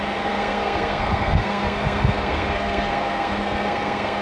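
Steady hum of the powered-up inverter welding machine, most likely its cooling fan running, with a few soft low bumps about one and two seconds in.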